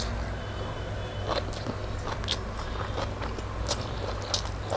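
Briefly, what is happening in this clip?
Close-miked eating sounds: chewing, biting and wet mouth clicks and smacks as rice and fish curry are eaten by hand, with many short sharp clicks throughout. A steady low hum runs underneath.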